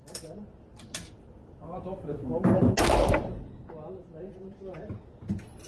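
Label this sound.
pistol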